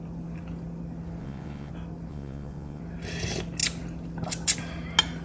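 Broth simmering in a pan over a steady low hum. A little over two and a half seconds in, the spatula scrapes and clicks against the pan several times as the broth is stirred.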